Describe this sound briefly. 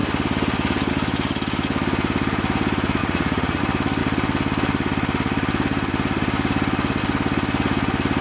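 Woodland Mills portable bandsaw mill running, its engine driving the band blade through a pine log.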